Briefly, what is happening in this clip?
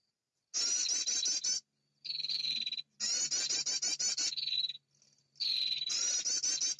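Lure recording of a female prinia (perenjak) calling to draw males.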